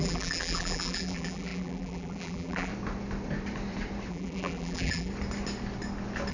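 Dogs moving about on a hard kitchen floor: scattered clicks and taps of claws, with a soft thump about four and a half seconds in, over a faint steady hum.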